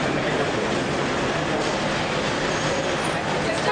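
Steady, echoing din of an underground parking garage: people and vehicles moving about, with a short car horn toot right at the end.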